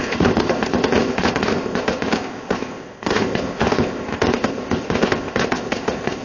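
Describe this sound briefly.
Aerial fireworks going off in rapid succession: a dense crackle of many sharp pops.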